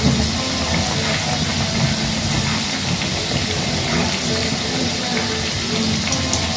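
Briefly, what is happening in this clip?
Gujiyas, stuffed maida pastries, deep-frying in hot oil: steady sizzling and bubbling with many fine crackles.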